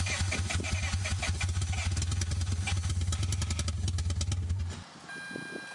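The starter motor cranks the Mazda RX-8's 13B rotary engine with a fast, pulsing churn, and the engine does not catch. Cranking stops about four and a half seconds in, a steady beep sounds during the short pause, and cranking starts again about a second later.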